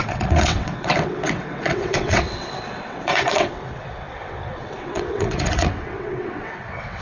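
Irregular sharp metallic clicks and taps of a locksmith's dial-type pick tool being handled and slid into a Mottura C28+ euro cylinder held in a vise.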